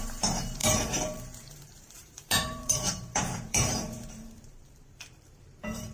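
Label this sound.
sizzling tempering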